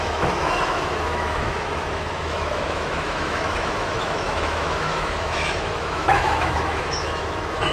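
Bucyrus-Erie 2570W walking dragline at work: a steady rumble of its machinery as the boom swings the loaded bucket. Sharp clanks about six seconds in and twice more near the end, as the bucket dumps its load of overburden.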